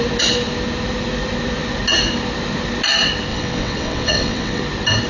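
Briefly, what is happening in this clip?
A metal spatula and spoon clinking against a glass bowl of cooked egg: about seven sharp, ringing clinks at uneven intervals.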